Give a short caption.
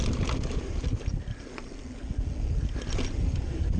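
Mountain bike riding fast down a loose dirt trail: wind rushing over the microphone, tyres crunching over the dirt, and the bike's chain and parts clattering over bumps, louder and quieter as the speed changes.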